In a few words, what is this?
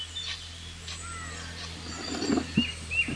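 bird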